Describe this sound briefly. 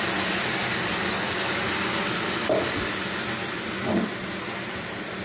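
Water poured into a hot kadhai of fried masala and whole green moong dal, hissing and sizzling hard as it hits the hot oil. The sizzle starts suddenly and slowly eases off.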